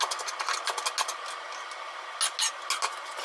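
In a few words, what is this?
kitchen knife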